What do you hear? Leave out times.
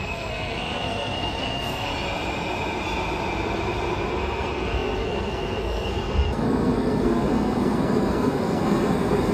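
NYC subway trains in an underground station. First there are high, steady squealing tones from a train on the far track. After a cut, a D train pulls into the platform on the near track, its rumble and clatter getting louder.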